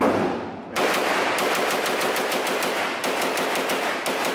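AK-pattern carbine firing inside an indoor range: one shot, then from about a second in a fast, steady string of shots, each echoing off the range walls.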